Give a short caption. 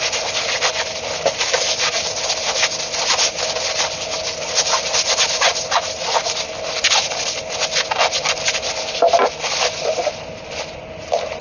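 Paper towel rubbing over an old draw knife, wiping it down.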